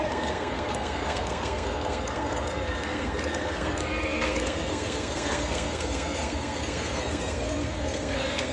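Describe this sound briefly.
O gauge three-rail model trains running on the layout, giving a steady mechanical whir of the motors and a clatter of wheels on the rails.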